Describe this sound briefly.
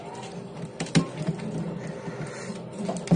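Hands handling a taped bundle of refrigerator wiring.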